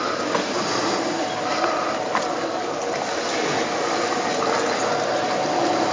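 Steady, soft rushing and trickling of water, with no pauses.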